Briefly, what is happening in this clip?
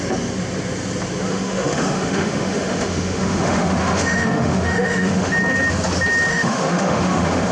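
Diesel hydraulic excavators running under load, with rock and stones clattering as the buckets dig.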